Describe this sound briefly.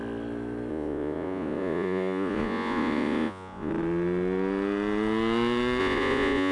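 Yamaha RX-King's single-cylinder two-stroke engine accelerating under way, its note rising steadily in each gear.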